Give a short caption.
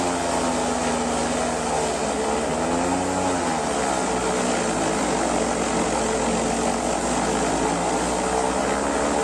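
Tractor engine driving a forage chopper at steady working speed, its pitch sagging and recovering again and again as armfuls of napier grass are fed in and chopped, with a hiss from the chopper over it.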